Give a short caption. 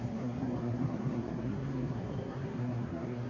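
Steady rush of an indoor artificial rain shower pouring onto rocks and into a pool, with a low rumble underneath.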